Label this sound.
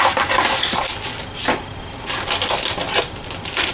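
plastic packaging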